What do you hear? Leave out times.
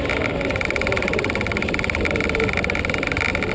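A small engine running steadily with a rapid, even buzz.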